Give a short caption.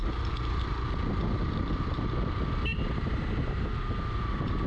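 Hero XPulse 200 single-cylinder motorcycle running steadily on the move, heavily masked by wind rumble on the rider's microphone.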